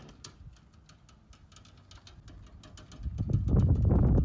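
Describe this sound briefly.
A bicycle towing a home-made two-wheeled trailer rolls past close by over grass.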